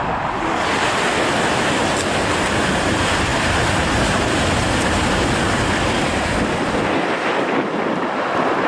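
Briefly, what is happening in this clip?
High-speed trains rushing past at speed, including a Eurostar, with loud steady wind and rail noise.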